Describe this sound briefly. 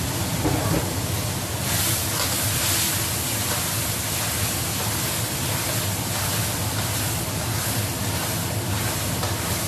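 Blended chili, shallot and garlic paste sizzling as it fries in hot oil in a stainless steel wok, stirred with a metal spatula.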